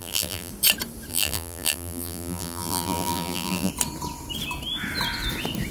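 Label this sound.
sheep shears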